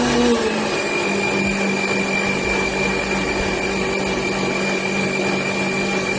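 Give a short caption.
Electric mixer grinder with a stainless steel jar blending curd, sugar and milk into lassi.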